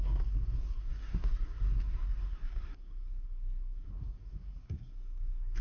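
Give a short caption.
Steady low rumble inside a Mitsubishi SUV's cabin as it sits with the engine idling.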